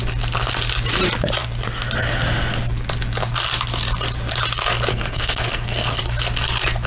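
A foil trading-card pack being torn open by hand, its wrapper crinkling and ripping in a faint, continuous run of crackles.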